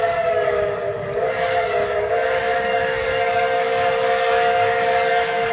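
Steam locomotive whistle blowing one long blast, several notes sounding together as a chord, sagging briefly in pitch about a second or two in, with the low rumble of the train beneath.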